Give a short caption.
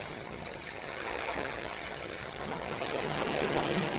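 Black Sea waves washing onto the shore.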